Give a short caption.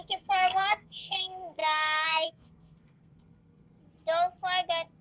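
A young girl singing short phrases over a video call, heard through the phone's speaker: a few quick notes.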